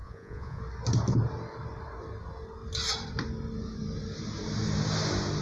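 Small metal clicks of pliers working a resistor's wire leads: two sharp clicks about half a second in, and a few lighter ones about two and a half seconds in. A soft high hiss builds near the end.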